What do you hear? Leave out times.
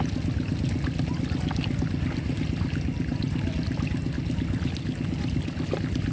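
Water running and pouring steadily through a gap in a mud embankment, with a few faint clicks over it.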